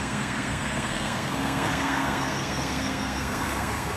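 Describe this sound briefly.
Electric motor and propeller of a ParkZone F4U Corsair radio-controlled plane running up for its takeoff and climbing away.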